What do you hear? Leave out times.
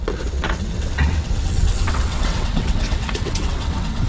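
Clicks, knocks and scrapes of a plastic beaker and cardboard being handled to trap a large insect, over a steady low rumble.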